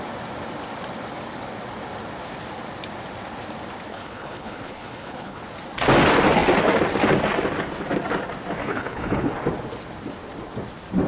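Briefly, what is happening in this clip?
Rain falling steadily through a thunderstorm.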